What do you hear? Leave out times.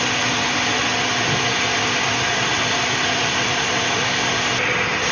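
UH-60 Black Hawk helicopter's turbine running: a loud, even rush with a steady high whine over it.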